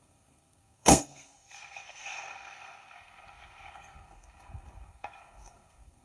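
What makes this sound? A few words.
rifle shot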